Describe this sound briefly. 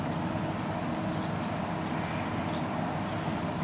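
Steady low drone of a passing container ship's engines and machinery.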